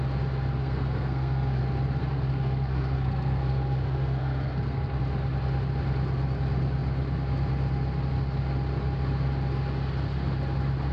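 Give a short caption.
Auto-rickshaw's small engine running steadily while the three-wheeler is driven along the road, heard from the driver's seat, with a thin steady whine over the engine note and road noise.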